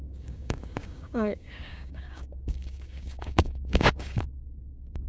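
Sharp clicks and knocks of someone climbing into a car and handling its door and fittings, the loudest cluster about three and a half to four and a half seconds in, over a steady low hum in the cabin.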